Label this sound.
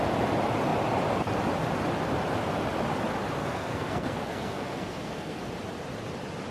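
waterfall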